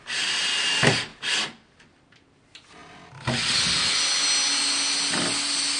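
Cordless drill working into timber at the window reveal: two short bursts, then one steady run of about two and a half seconds near the end.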